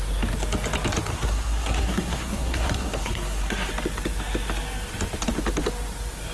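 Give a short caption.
Computer keyboard typing: quick, irregular keystrokes clicking one after another throughout, over a low steady hum.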